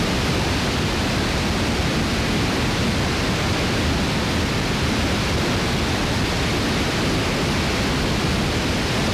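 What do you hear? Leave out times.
Steady, loud rush of airflow over a wing-mounted camera on a light airplane in flight, with no engine or propeller tone standing out.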